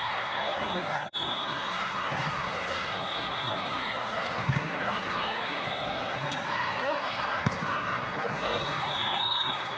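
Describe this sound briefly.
Busy sports-hall din during a volleyball match: many overlapping voices of players and spectators, with thuds of volleyballs being hit and bouncing, all echoing in a large gym.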